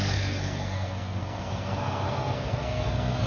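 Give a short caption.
Motorcycle engine running at low speed through a cone slalom, the revs rising and falling with the throttle.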